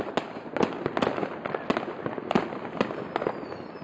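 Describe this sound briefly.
Many fireworks going off at once.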